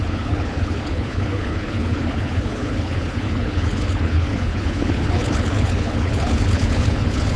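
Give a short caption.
Steady drone of aircraft on an airport apron.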